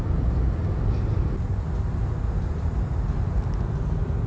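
Steady low rumble of tyre and wind noise inside a Tesla's cabin while driving on a motorway, with no engine sound from the electric drive.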